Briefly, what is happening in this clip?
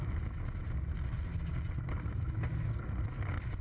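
Peugeot 206 XS rally car heard from inside the cabin at speed on a gravel stage: the engine running hard under a loud, steady rumble of tyres and road noise, with gravel knocking against the car.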